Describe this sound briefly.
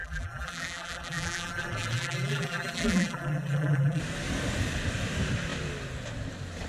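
Puch G-wagon engine revving up under load as the off-roader crawls over rocks and mud.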